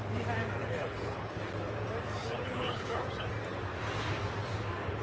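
Background chatter of people in a large exhibition hall over a steady low hum.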